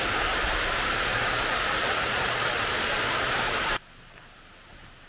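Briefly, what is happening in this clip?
Waterfall rushing.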